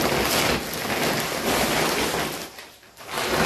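Rustling plastic packaging, handled in two spells with a short lull about two and a half seconds in.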